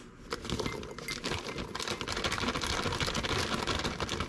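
Plastic bag of mini marshmallows crinkling as they are poured into a glass tumbler, a dense, irregular run of small crackles and taps.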